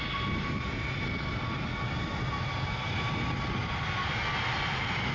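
Airbus A321-231's two IAE V2500 turbofan engines running at steady low power: a steady whine over a broad rumble, with no spool-up.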